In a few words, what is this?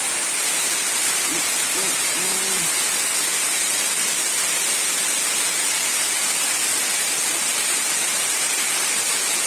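waterfall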